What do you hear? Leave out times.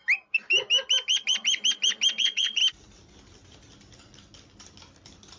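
A small pet parrot chirping in two quick runs of rapid, repeated chirps.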